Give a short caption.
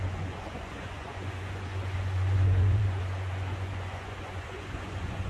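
Rushing water of a tour boat's wake churning behind the stern, with wind on the microphone and the boat's engine droning low underneath.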